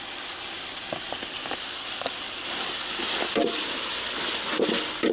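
Mutton sizzling in a steel pot over a wood fire while ginger-garlic paste is stirred in, the sizzle growing louder about two and a half seconds in. A metal spoon knocks against the pot four or five times near the end.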